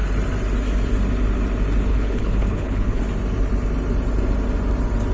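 Camper van driving, its engine and road noise a steady low rumble heard from inside the cab.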